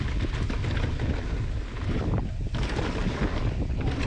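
Wind buffeting the microphone of a mountain bike's handlebar camera at speed, over the rumble of tyres on a dry dirt trail and the bike rattling over bumps, with a brief lull about halfway through.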